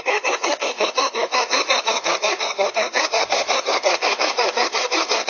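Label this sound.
radio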